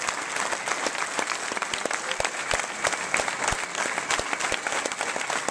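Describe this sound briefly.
Large crowd applauding steadily, a dense unbroken mass of claps, with sharp hand claps close to the microphone.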